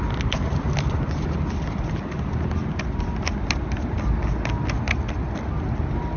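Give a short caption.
Steady low outdoor rumble.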